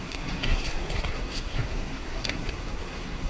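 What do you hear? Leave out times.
A hooked blacktip shark thrashing at the surface beside a kayak.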